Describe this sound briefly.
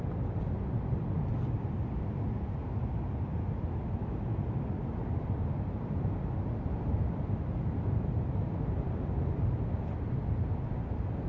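Steady low rumble of road traffic.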